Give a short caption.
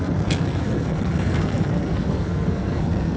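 Boeing 777-200ER jet engines and airframe heard from inside the cabin during the takeoff roll.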